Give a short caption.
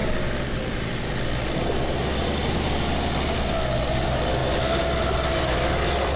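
Dacia Duster's 1.5 dCi diesel engine pulling slowly up a rutted dirt track.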